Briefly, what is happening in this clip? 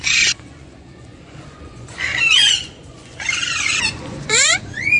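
A green ringneck parakeet making a quick string of short squawks, chirps and clicks with fast pitch sweeps through the first two-thirds.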